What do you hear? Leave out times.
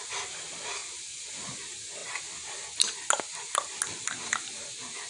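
A Rottweiler moving about the room.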